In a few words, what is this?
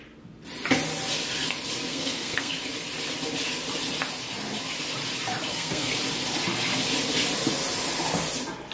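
water tap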